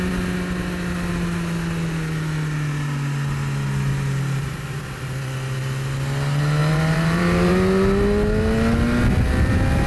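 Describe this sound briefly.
Sport motorcycle engine under way in third gear, heard onboard over a steady rush of noise.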